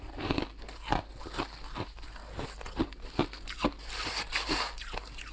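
A person chewing a mouthful of fluffy white ice close to the microphone: a steady run of sharp crunches, a few a second.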